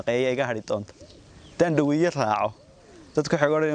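A man speaking in three phrases with short pauses between them.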